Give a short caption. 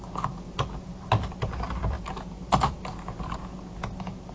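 Typing on a computer keyboard: irregular keystrokes over a steady low hum, as a spreadsheet formula is entered.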